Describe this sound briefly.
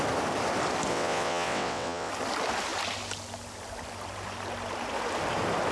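Small sea waves washing in over rocks and cobbles and fizzing back out between the stones, rising and falling.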